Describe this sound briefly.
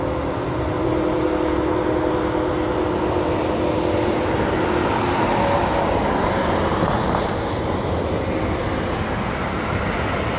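Interstate highway traffic: a continuous wash of tyre and engine noise from passing vehicles.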